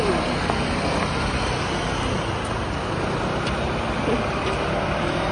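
Steady city road traffic noise from passing cars, with a short voice-like sound about the start.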